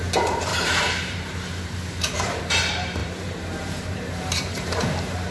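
Metal spoon scraping and clinking against an aluminium pot in a few strokes while stirring chopped vegetables and chicken, over a steady low hum.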